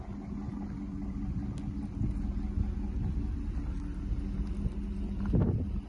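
Cadillac Escalade's V8 engine idling steadily, a low even rumble. A short gust of wind hits the microphone near the end.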